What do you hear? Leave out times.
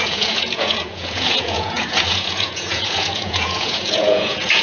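A hand mixing coarsely ground chana dal batter with sliced onions and chopped coriander in a steel bowl: faint squishing and rustling with scattered light clicks.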